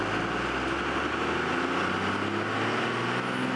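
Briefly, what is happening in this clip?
Cab interior sound of a 1998.5–2002 Dodge Ram's 5.9 L Cummins turbo-diesel pulling away from a stop and accelerating: the engine note climbs as the truck gathers speed.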